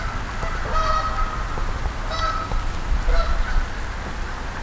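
Geese honking off in the distance: several short honks, roughly one a second.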